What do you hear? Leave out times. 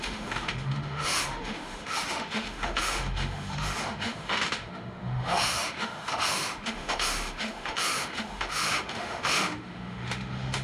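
A pole lathe turning green silver birch.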